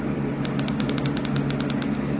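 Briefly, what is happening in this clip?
Plastic buttons of a TV remote control being pressed over and over to pan a map, clicking in several quick runs of rapid clicks, over a steady low hum.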